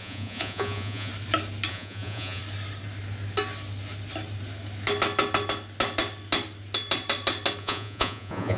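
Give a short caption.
A steel ladle stirring and scraping tomato-and-pea masala in an open pressure cooker, clinking against the pot.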